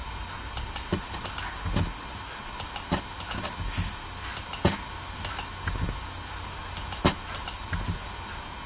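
Computer keyboard keys and mouse buttons clicking at an irregular pace, single clicks with the odd quick pair, over a low steady hum.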